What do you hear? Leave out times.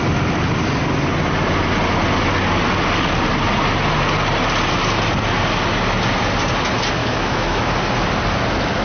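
Heavy diesel trucks, among them a Hino car-carrier truck, driving past close by: engines running with a low, steady rumble and tyre noise on the road.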